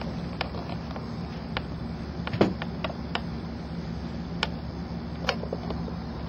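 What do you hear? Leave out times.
Scattered light clicks and taps of a marker and hands working at a whiteboard.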